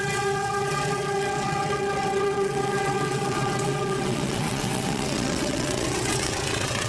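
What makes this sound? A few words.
train horn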